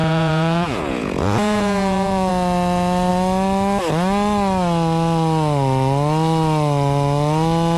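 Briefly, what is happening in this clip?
Large chainsaw with a 36-inch bar running at full throttle in a cut through a big hollow trunk. Its engine pitch sags and recovers as the chain loads, with two short dips in revs.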